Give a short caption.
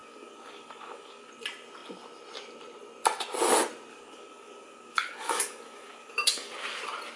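Eating ramen noodles: a metal fork clinks and scrapes against a glass bowl, with a few short slurps and chewing.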